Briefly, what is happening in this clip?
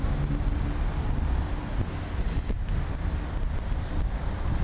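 Outdoor street noise with wind buffeting the microphone.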